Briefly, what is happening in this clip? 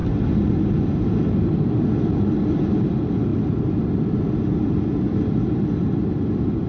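Boeing 737-800 cabin noise during the landing rollout: a steady rumble from the CFM56 engines and the wheels on the runway, easing a little as the jet slows.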